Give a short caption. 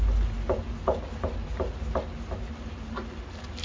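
Thin plastic wrapping crinkling as hands handle it: a string of small irregular ticks.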